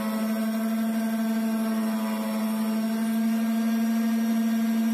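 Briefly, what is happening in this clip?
Automatic CNC key-cutting machine's cutter spindle running steadily as it mills a brass reversible key blade, a steady whine with many overtones.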